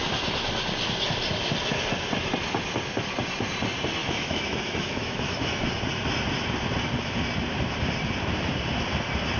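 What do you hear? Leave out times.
Passenger train rolling past, its coaches' wheels clattering over the rail joints in a steady, rhythmic clickety-clack.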